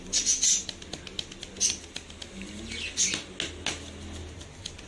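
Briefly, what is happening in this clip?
Flour being rubbed by hand through the mesh of a round sieve over a stainless steel bowl: short spells of scratchy swishing.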